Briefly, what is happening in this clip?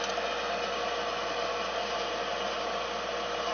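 Steady mechanical hum of a running fan or motor, even in pitch throughout.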